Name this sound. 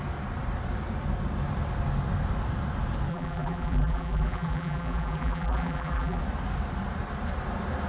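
car interior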